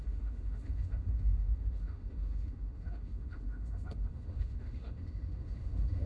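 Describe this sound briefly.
Steady low rumble inside a car's cabin, with a faint television broadcast, commentary included, playing through the car's audio system.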